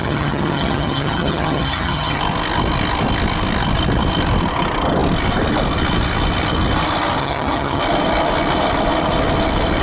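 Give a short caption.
Wind rushing over the action camera's microphone, mixed with mountain-bike tyres rolling on asphalt on a downhill ride, swelling and easing irregularly.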